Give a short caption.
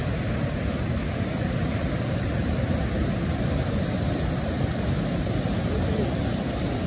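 Steady rush of the Niagara River's rapids, white water pouring over rocks, a loud, even noise with no breaks.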